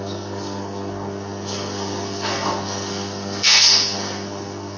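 Steady low hum of room noise, with a short, loud scraping or rustling noise about three and a half seconds in and a couple of fainter ones before it.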